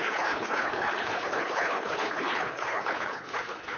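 Audience applauding: dense, steady clapping from many hands that thins a little near the end.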